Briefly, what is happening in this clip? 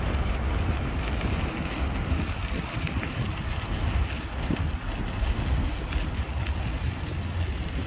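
Wind buffeting a camera microphone: a steady, unsettled low rumble with a fainter hiss above it.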